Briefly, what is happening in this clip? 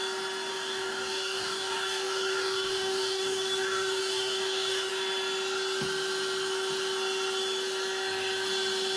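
Cordless handheld vacuum cleaner running steadily on carpet: one constant motor tone over an even airflow hiss.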